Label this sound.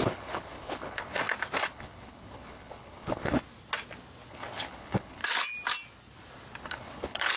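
rifle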